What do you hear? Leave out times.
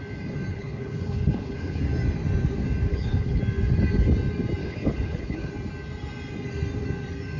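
Double-stack intermodal freight cars rolling past, a steady low rumble with wheels clacking over the rail joints. A steady high ringing tone runs underneath.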